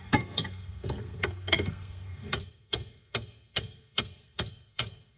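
A run of sharp, evenly spaced metallic clicks, a little over two a second, coming after a few irregular knocks, over a low steady hum.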